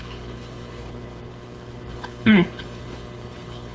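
Steady electrical mains hum, with one short voiced "mm" from a woman with her mouth full, about two and a half seconds in, while she eats a bite of lamb burger.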